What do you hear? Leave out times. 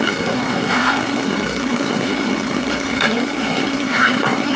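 Steady electrical mains hum, with scattered light clicks and clacks of plastic building blocks being pressed together and set down on the table.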